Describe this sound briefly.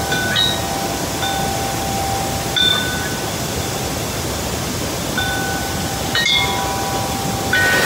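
Wind chimes ringing faintly.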